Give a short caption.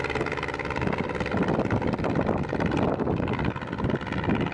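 A light aircraft's propeller engine running with a steady low drone.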